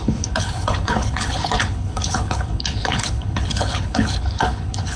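A spoon stirring thick Greek yogurt in a stainless steel mixing bowl, clinking and scraping against the bowl's side in irregular clicks about two or three times a second.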